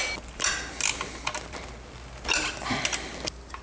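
About half a dozen light, sharp metallic clicks at uneven intervals, the loudest at the very start: small bolts and ring terminals being handled by hand at the terminal posts of an electric motorbike's motor controller.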